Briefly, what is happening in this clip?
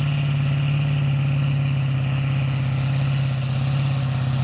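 Kirovets K-700-class tractor's tuned diesel engine under full load pulling a brake sled.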